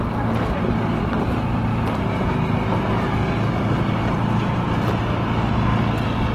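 Steady wind blowing, with a constant low engine-like hum underneath.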